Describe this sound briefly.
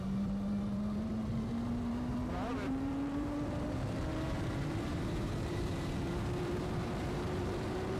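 BMW S1000RR inline-four engine under way, heard from onboard over heavy wind noise.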